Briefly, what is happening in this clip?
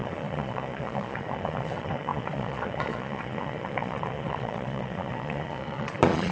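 Carrot halwa in milk boiling down in a large pot, thick and nearly dry, with a steady crackle of bubbles bursting and spitting, the stage at which the reducing milk starts to splatter.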